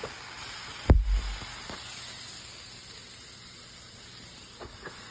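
Steaks sizzling on a Pampered Chef Deluxe electric grill and griddle: a steady hiss that slowly fades. A single thump about a second in.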